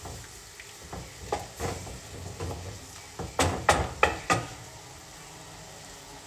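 A utensil stirring bacon and cream in a frying pan on the stove, knocking against the pan, over a faint steady sizzle. Softer knocks come early, then four sharper knocks about three to four seconds in.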